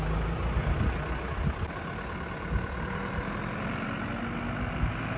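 Small box truck's engine running as the truck pulls away, with a few short thumps along the way.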